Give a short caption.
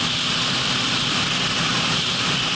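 Motorcycle engine running steadily at cruising speed, with wind rushing over the microphone of a camera mounted on the bike.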